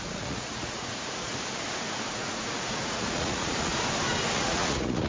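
Storm wind and rough, whitecapped sea heard from high on a ship: a steady, loud rushing hiss that loses some of its high edge about four and a half seconds in.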